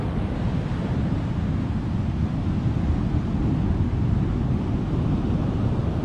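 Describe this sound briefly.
Sea waves washing onto the shore in a steady, swelling rush, with wind on the microphone adding a low rumble.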